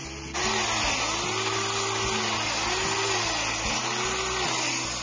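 Electric belt sander grinding a horse's hoof wall. It bites in loudly about half a second in, its pitch swelling and falling several times as it works over the horn, then eases off near the end. It is clearing diseased and separated horn out of a white line disease cavity.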